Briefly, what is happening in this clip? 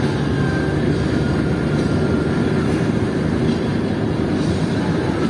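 Steady road rumble and engine hum of a car driving along a paved highway, heard from inside the cabin.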